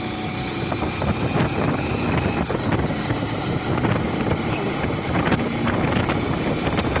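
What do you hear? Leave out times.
Small motorcycle engine running while riding along a paved road.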